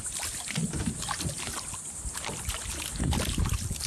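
Hooked fish thrashing and splashing at the water's surface beside a boat's hull, in irregular splashes, with a burst of louder splashing about three seconds in.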